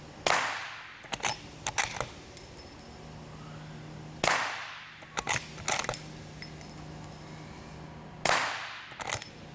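Three suppressed shots from a Mossberg Patriot bolt-action rifle in .450 Bushmaster with a Griffin Bushwhacker 46 suppressor, firing subsonic 395-grain loads, about four seconds apart. Each shot has a short decaying tail. Between shots comes a quick run of metallic clicks as the bolt is worked to chamber the next round.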